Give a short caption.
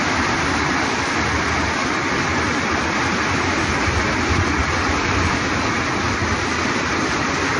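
Torrential rain pouring steadily onto roofs and paving: a dense, even hiss that holds at the same level throughout.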